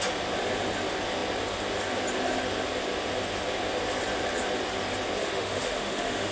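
Steady background hum and hiss with no distinct event, like a fan or air conditioner running in the room.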